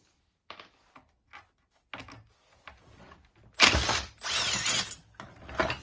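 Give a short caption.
Cordless drill-driver spinning out screws from a chainsaw.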